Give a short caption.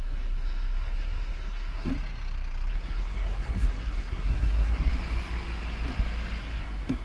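Caterpillar wheel loader's diesel engine running at a low, steady note.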